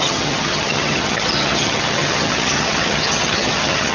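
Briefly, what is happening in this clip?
Steady outdoor pond-side background noise, an even hiss, with a few faint, short bird chirps scattered through it.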